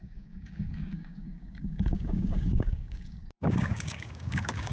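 Wind on the microphone and sea water moving around a small outrigger fishing boat, a steady low rumble, with a few sharp knocks about two to three seconds in. The sound drops out for an instant a little after three and a half seconds and comes back louder.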